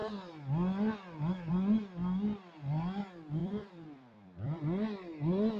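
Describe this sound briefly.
Chainsaw idling faintly.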